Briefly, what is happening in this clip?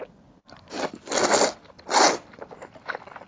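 Close-miked eating sounds.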